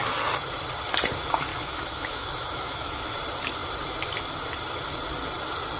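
A pot of jaggery syrup and desi ghee at a rolling boil, a faint steady bubbling hiss, with a few soft clicks in the first second or so.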